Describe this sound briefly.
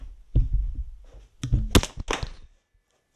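A few light clicks and clinks of tools being handled on a workbench.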